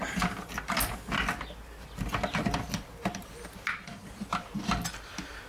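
Steel gears and shafts of a Peugeot BE4 gearbox's gear cluster clicking and knocking against each other and the gearbox casing as the assembly is worked loose and lifted out. Irregular metallic clicks, with the sharpest knocks about three and a half seconds in and near the end.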